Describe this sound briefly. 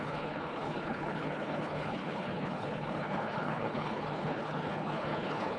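Diesel train running with a steady low engine hum, slowly getting louder.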